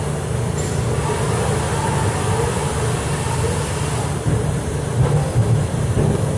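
Doosan NHM 8000 horizontal machining center running with coolant spraying around the spindle: a steady machine hum under a hiss of spray that eases about halfway through. It runs smoothly, with no abnormal noises.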